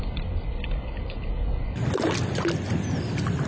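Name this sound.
splash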